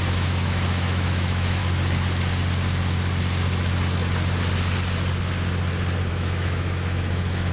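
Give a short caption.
Boat engine running with a steady low drone, mixed with the rush of water along the hull and wind noise on the microphone.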